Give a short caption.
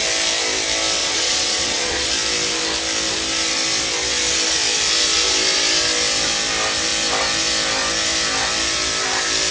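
Electric dog grooming clippers buzzing steadily as they shave through a heavily matted coat.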